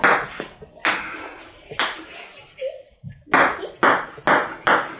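Ping-pong ball bouncing on a tabletop: sharp taps, a few spaced ones near the start and then a quicker run of four past the middle.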